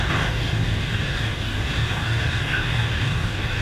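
Container wagons of an interstate freight train rolling steadily past: a continuous low rumble and rush of wheels on rail.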